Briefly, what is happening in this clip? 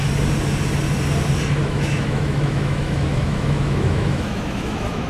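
Street traffic noise with a steady low engine hum from an idling road vehicle, likely a bus.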